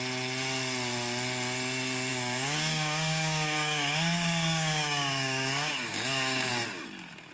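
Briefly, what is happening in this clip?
Chainsaw cutting through a large white oak trunk: the two-stroke engine bogs down and revs back up again and again as the bar works through the cut.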